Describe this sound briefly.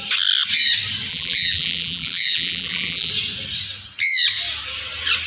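A flock of caged sun conures calling continuously: many short, high-pitched calls overlapping in a dense chorus.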